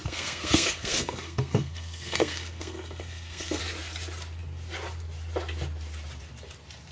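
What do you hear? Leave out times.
A cardboard shipping box and its packing being opened and handled by hand: scattered taps, knocks and scrapes.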